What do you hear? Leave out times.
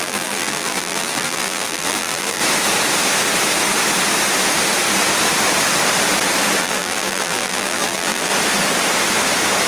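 Heavy rain with runoff water pouring down from rooftops and rushing through a narrow passage: a loud, steady rush of water.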